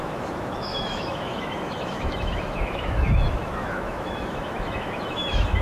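Outdoor ambience of a steady hiss with many short, high chirps and calls from small birds, and low rumbles about two to three seconds in and again near the end.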